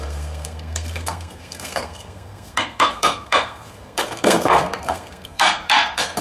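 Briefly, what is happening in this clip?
Screwdriver poking and prying at the cracked refractory-cement body of a homemade foundry furnace, with many sharp clinks, scrapes and knocks as broken chunks of the shattered lining shift and clatter.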